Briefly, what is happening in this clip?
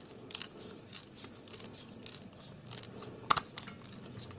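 Small screwdriver driving three little metal screws into the front of a soldering iron's plastic handle: irregular light clicks and scrapes of metal on metal, with handling noise.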